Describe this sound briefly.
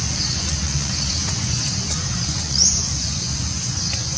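Outdoor ambience.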